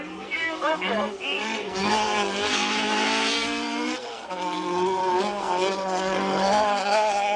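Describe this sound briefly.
Dirt-trial competition car's engine revving hard under load, its pitch climbing and dropping again and again through gear changes and throttle lifts.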